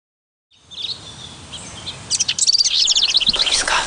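Silence, then from about a second in a background ambience with a low rumble fades in, and a bird chirps in quick repeated notes between about two and three seconds in.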